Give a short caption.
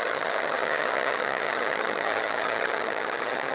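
Steady rushing noise of moving along beside a trotting setter.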